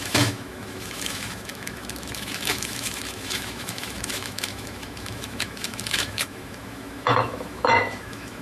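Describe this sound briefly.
Plastic bread bag crinkling and rustling as its twisted end is undone and the bag opened, with a few crackles.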